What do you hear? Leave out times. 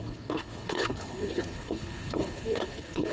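Metal ladle scraping and knocking against a steel wok as minced garlic is stirred in hot oil, the garlic sizzling.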